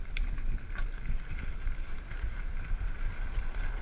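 Tandem bicycle rolling slowly over a gravel path, its tyres crunching on the stones, with a couple of sharp clicks from the bike and a low wind rumble on the microphone.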